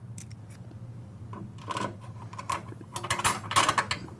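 Hand screwdriver driving screws through a metal striker plate into an aluminum door jamb: a series of short metallic clicks and scraping turns, thickest in the second half.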